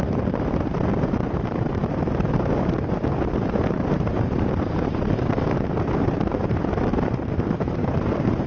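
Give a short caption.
Steady wind rush on the microphone of a camera mounted on the outside of a car at road speed, mixed with tyre noise on asphalt.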